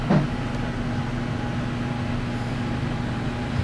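Steady low electrical room hum, with one short sharp sound about a third of a second in.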